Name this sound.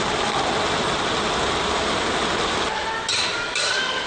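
wok stir-frying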